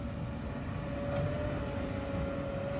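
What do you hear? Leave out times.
Hyundai R220-9S crawler excavator's Cummins diesel engine running steadily as the boom and arm are worked.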